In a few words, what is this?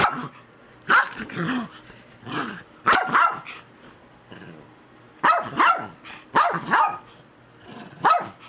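dog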